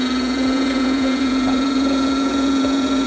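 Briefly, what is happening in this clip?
Мастерица electric meat grinder running with its auger juicer attachment fitted while apples are pushed down the feed tube. It gives a loud, steady motor hum whose pitch creeps slightly upward, with a few faint ticks.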